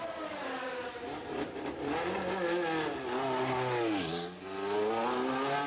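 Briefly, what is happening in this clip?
1970s Formula One car engine revving hard on track. Its pitch climbs and falls through the gears.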